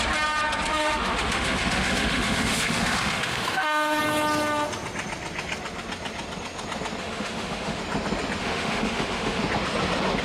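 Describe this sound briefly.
An Indian Railways WDG 3A diesel locomotive sounds its horn in a series of about six blasts as it approaches, the blasts coming closer together and louder.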